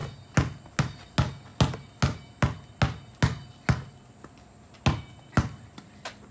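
Basketball dribbled hard on concrete: about ten sharp bounces at a steady two to three a second, a short pause a little after three and a half seconds in, then the bouncing resumes at a less even pace.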